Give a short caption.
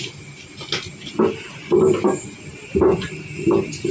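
Chopped bintaro fruit being tipped and shaken out of a metal biscuit tin into a metal cooking pot: a string of soft, irregular knocks and thuds.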